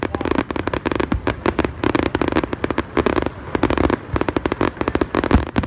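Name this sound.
fireworks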